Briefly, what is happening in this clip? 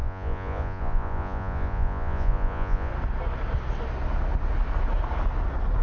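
Car cabin noise while driving.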